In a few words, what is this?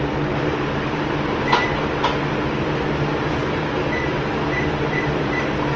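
treadmill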